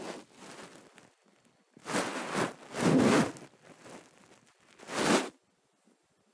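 Several short bursts of rustling, the loudest about three seconds in: a hand rubbing a Maltese puppy's fur against the bedding.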